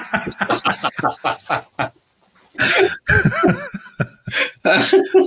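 Two men laughing: a quick run of short "ha" pulses for about two seconds, a brief pause, then a second burst of laughter.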